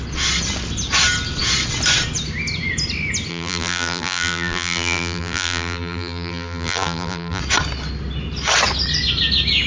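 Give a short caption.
A small metal hand trowel scraping and digging into fine sand, with irregular sharp scrapes and clicks at uneven intervals. Birds chirp faintly in the background.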